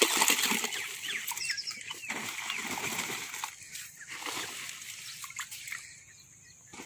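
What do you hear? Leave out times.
Powdered and lumpy jaggery shaken from a woven plastic sack, dropping and splashing into a drum of water, with the sack rustling.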